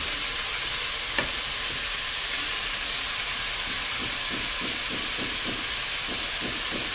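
Grated radish stir-fry sizzling steadily in a non-stick pot while it is stirred with a silicone spatula. From about four and a half seconds in there is a run of quick soft scraping strokes, about four a second.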